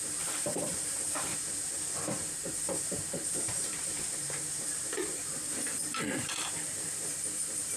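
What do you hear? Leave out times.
Steady hiss from a gas stove burner heating a pot of water, with a few light knocks and clinks scattered through.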